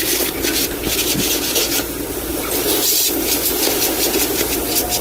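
A rag wiping and rubbing against a car's brake caliper: an irregular string of dry scratchy scuffs and rustles, busiest about three seconds in.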